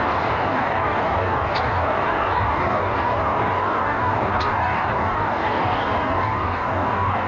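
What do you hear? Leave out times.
Double-stack container freight cars rolling past at a distance: a steady rumble of steel wheels on rail that slowly fades as the tail of the train goes by.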